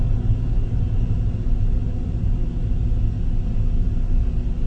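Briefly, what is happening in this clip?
A five-pound dry-chemical fire extinguisher discharging continuously, a steady low rushing rumble of gas and powder, emptied in one long squeeze.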